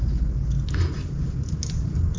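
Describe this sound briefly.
Scattered light metallic clicks from snap-ring pliers seating the snap ring that holds the clutch slave cylinder's oil seal, over a low steady hum.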